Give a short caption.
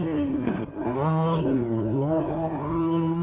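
Losi 5ive T's 23cc two-stroke gas engine revving up and down as the 1/5-scale RC truck is driven, its pitch climbing under throttle and dropping each time it backs off, several times over.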